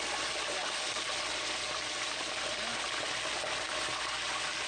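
Chicken leg quarters just put into very hot oil, sizzling and frying: a loud, steady hiss with scattered small crackling pops.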